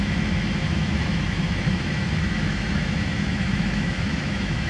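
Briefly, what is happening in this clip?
Running noise heard inside an NS Koploper (ICM) electric intercity train as it slows into a station: a steady low hum with wheel-on-rail rumble.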